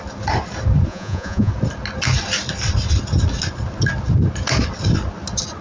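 Sewing machine stitching PVC leather and lining fabric slowly, with light irregular ticks and knocks from the mechanism.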